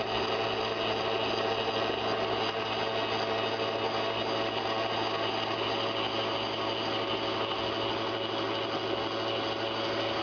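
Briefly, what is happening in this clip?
Small flat-die pellet mill driven by an electric motor, running steadily under load as it presses wood chips into pellets. It makes a loud, constant mechanical hum with several held tones over a rough grinding noise.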